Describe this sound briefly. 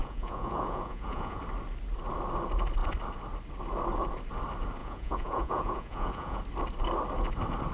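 Mountain bike riding fast down a rough gravel dirt trail: wind rumbling on the microphone, with irregular muffled rattling and knocks as the bike jolts over the bumpy surface.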